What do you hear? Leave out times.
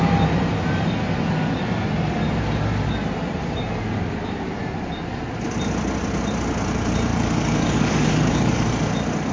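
Volvo B7RLE single-deck bus heard from inside the passenger saloon: its six-cylinder diesel engine running as the bus drives along.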